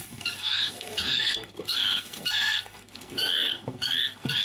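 Cockatiel calling repeatedly: about eight short, shrill calls in quick succession.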